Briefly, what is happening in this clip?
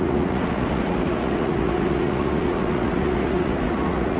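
Double-girder overhead ladle crane working in a steel-mill bay: a loud, steady mechanical din with a steady hum that fades in and out.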